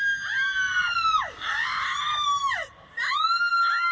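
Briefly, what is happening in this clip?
Two women screaming on a slingshot reverse-bungee ride: long, high-pitched held screams.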